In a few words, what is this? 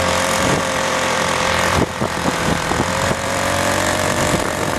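motorized bicycle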